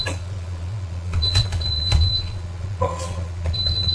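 Touch controls of a glass-ceramic hob beeping as it is switched off: several short high beeps and one lower beep about three seconds in, with a few light taps, over a low hum.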